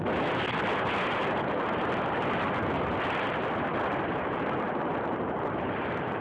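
Loud, steady rush of wind buffeting the microphone of a camera carried in paraglider flight.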